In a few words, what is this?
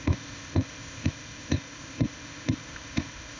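ticking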